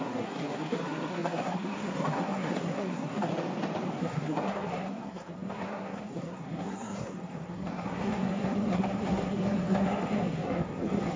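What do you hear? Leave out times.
JR Shikoku 8000 series electric limited express, eight cars, running past on a curve.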